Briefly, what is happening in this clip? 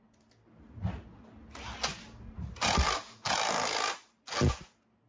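Hand-tool work on small engine parts: a run of short, noisy mechanical bursts.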